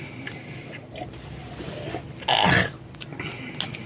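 A short, loud vocal burst from a person, not a word, about two and a half seconds in, over quiet room tone, with a few faint clicks near the end.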